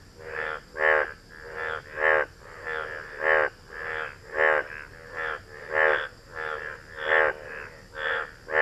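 Male Indian bullfrog's breeding call: a steady run of short, nasal croaks, about three every two seconds, some louder than others, made with its blue vocal sacs puffing out on each call.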